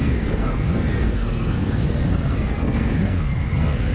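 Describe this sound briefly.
Motorcycle engine running under the rider while riding in traffic, its pitch rising and falling with the throttle, mixed with wind noise on a helmet-mounted microphone.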